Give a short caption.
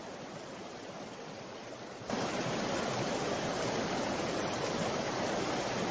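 Steady rushing outdoor noise beside a swollen, flooded river, an even wash with no distinct events.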